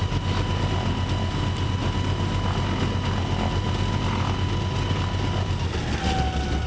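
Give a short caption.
Motor glider's piston engine and propeller running at low power during taxi, heard inside the cockpit as a steady low rumble. Its pitch shifts smoothly a few times.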